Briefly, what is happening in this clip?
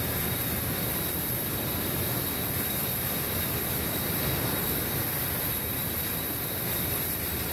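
Steam blasting out of the street from a burst underground steam line after a steam explosion: a loud, steady, jet-like rush that does not let up.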